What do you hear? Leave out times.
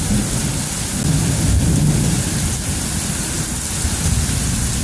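Thunder rumbling in repeated low rolls over a steady hiss of rain.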